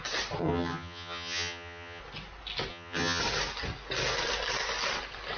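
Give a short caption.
Handling of paper comic magazines and clear plastic bags on a desk: a run of short rustles and soft knocks.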